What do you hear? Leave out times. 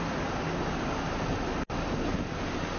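Steady running noise of a vehicle heard from inside.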